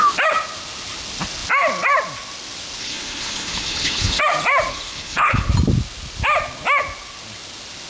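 Small dog barking at a deer in short, high yaps, about ten in all, mostly in quick pairs, as territorial warning barks.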